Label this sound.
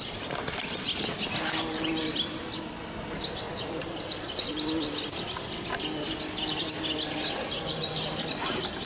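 footsteps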